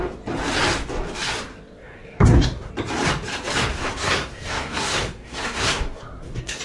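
Straw broom sweeping a floor gritty with brick dust and mortar, in repeated scratchy strokes. A heavy thud about two and a half seconds in, as the water basin is set down on the floor.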